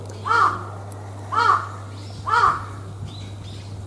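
A crow cawing three times, about a second apart, in a steady series, with a faint steady low hum underneath.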